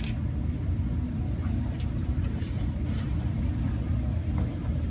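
Steady low rumble of room noise, with a short rustle right at the start and a few faint ticks.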